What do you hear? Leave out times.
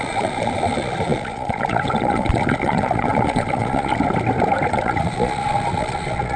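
Muffled underwater noise of scuba breathing, with exhaled regulator bubbles rushing and gurgling, heard through a GoPro's waterproof housing.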